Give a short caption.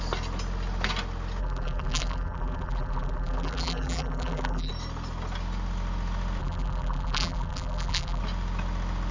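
Small crawler excavator's diesel engine running steadily as its ripper tooth digs into rocky soil.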